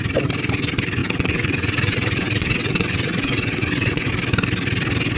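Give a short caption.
An engine running steadily.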